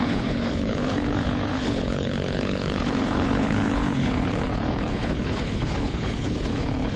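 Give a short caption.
Honda XR250 Tornado motorcycle's single-cylinder four-stroke engine running steadily while riding, its note wavering slightly up and down.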